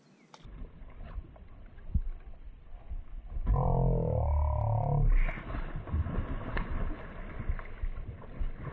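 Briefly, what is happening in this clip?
A hooked largemouth bass splashing and thrashing at the surface as it is reeled in close to the bank.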